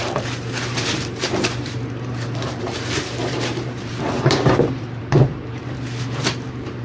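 Clear plastic bag crinkling and rustling as a jigsaw is pulled out of it, with handling knocks and a soft thump about five seconds in as the saw is set down on a table. A steady low hum sits underneath.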